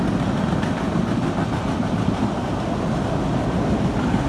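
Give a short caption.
Freight train of tank cars rolling past, with a steady noise of wheels on rail.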